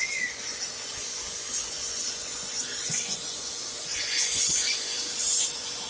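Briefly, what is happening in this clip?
Hoover vacuum cleaner running with its hose and wand attachment, sucking up bird-cage litter: a steady motor hum and hiss.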